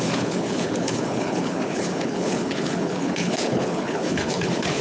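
Hands kneading and shaping soft bread dough on a silicone baking mat: soft rubbing and handling noise, with a few sharp taps in the second half.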